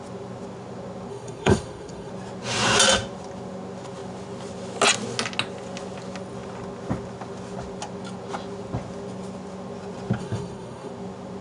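Handling noises of a Super Technicolor 580 projector being wiped with a cloth and tipped over on a table: a sharp knock, a louder scraping rub just after, then a few quick clicks and scattered light taps over a steady low hum.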